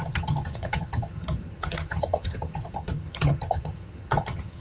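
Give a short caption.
Typing on a computer keyboard.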